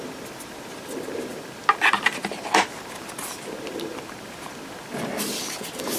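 Copper metal Google Home base being handled and fitted back onto the speaker: a few light clicks about one and a half seconds in, then one sharp click a moment later as the base is pushed on, amid soft handling rustle.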